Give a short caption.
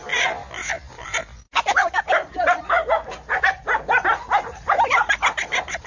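Dogs barking repeatedly in quick, short barks.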